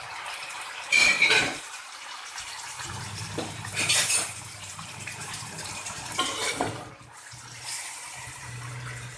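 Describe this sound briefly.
Metal utensil scraping and clanking against an aluminium wok while a thick, saucy chicken dish is stirred and dished up, in a few separate sharp clatters.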